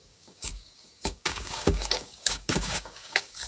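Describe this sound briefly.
Dough being kneaded by hand in a plastic bowl.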